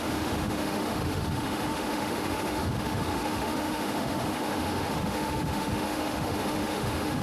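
Steady machine hum with a constant low tone over an even noise.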